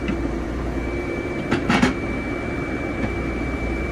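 Excavator engine running steadily, heard from inside the cab as a low hum with a thin steady high tone over it. A few sharp clicks and knocks come about two seconds in and again near the end.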